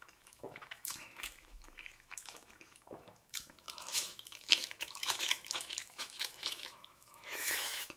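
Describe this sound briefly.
Close-up eating sounds of a person eating spicy naengmyeon noodles and kimchi: steady chewing with crunchy bites.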